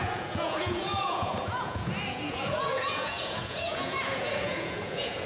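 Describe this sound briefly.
A basketball being dribbled on a hardwood gym floor during a youth game, with players and spectators shouting and calling out in a large, echoing gym.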